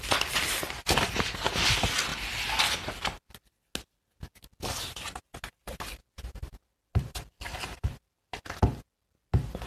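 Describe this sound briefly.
Paper being handled.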